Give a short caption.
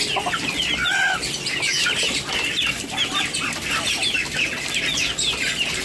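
Mixed flock of domestic geese, muscovy ducks and chickens feeding on chopped lettuce: steady busy pecking and clucking.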